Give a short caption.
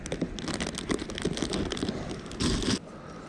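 Handling noise in a plastic kayak: crinkling, scraping and small clicks as a freshly caught yellow perch is stowed in the open storage hatch.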